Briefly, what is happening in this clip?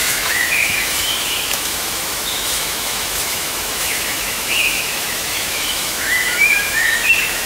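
Spring woodland birdsong: several birds singing in short scattered phrases.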